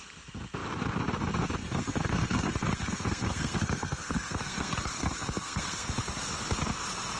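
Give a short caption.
Vulcan "Jumping Jelly Beans" F2 fountain burning.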